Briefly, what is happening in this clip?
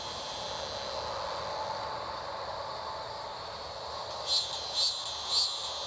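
Male hieroglyphic cicada (Neocicada hieroglyphica) calling.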